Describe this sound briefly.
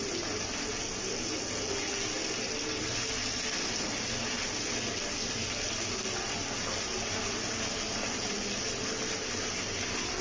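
Pieces of black pomfret sizzling steadily as they fry in mustard oil in a nonstick kadai.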